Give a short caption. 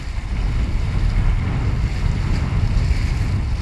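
Wind buffeting the microphone in a heavy, uneven low rumble, over water rushing and slapping along the hull of a 1973 Mewa sailing dinghy under sail in choppy water, with a few sharper splashes.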